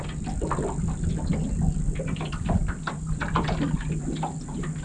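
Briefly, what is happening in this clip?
Wind buffeting the microphone and small waves slapping against the hull of an aluminium dinghy, with irregular knocks and a steady high-pitched insect drone.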